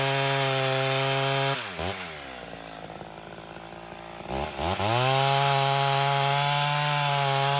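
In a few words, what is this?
chainsaw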